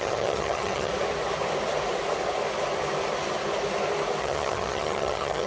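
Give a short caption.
Steady rushing hiss of outdoor background noise.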